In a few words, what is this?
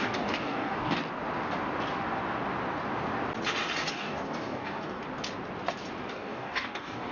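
siren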